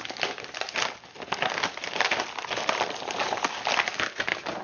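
Clear plastic vacuum-sealer bag crinkling and rustling in a run of short crackles as a slab of salted pork belly is slid into it by gloved hands.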